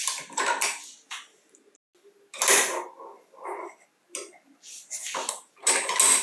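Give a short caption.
Clinks, knocks and sharp clicks of small steel parts and tools against a bench vise as an angle grinder's armature, bearing and gear plate are set in the jaws and pressed.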